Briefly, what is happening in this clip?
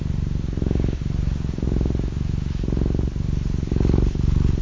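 Long-haired domestic cat purring steadily.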